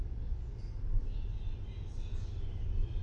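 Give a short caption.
Double-decker bus driving, heard from inside on the upper deck: steady low engine and road rumble.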